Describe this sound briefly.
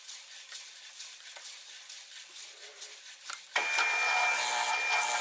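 Bench drill press with a Forstner bit.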